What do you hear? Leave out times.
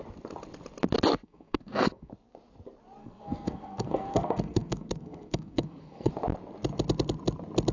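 Paintball markers firing in rapid strings of shots that stop and start again.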